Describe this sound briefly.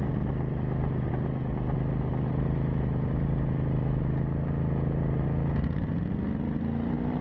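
Engine of a racing ride-on lawn mower, heard from the driver's seat at race speed.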